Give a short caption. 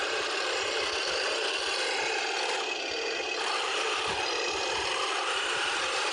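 Heng Long 1:16 RC M26 Pershing tank running, its plastic tracks and small gear motors rattling and scraping over gravel. The sound shifts abruptly several times from shot to shot.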